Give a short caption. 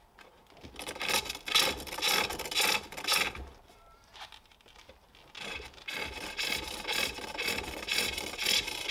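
Hand-forged turning tool cutting a jacaranda bowl on a spring pole lathe.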